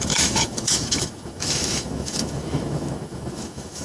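Hand pruning shears snipping thorns off a citrus tree: two sharp cuts about half a second apart near the start, a smaller click just after, then faint rustling of leaves and branches.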